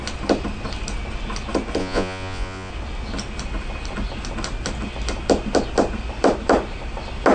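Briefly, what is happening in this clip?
Light clicks and taps of small objects handled on a tabletop.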